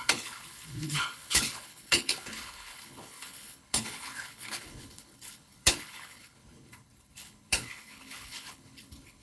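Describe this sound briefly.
A metal spatula and mesh strainer scraping and knocking against a steel wok as fried potato slices are stirred and lifted out of the oil.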